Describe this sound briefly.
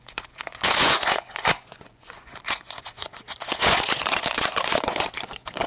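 Baseball cards being flipped and slid against each other in the hand.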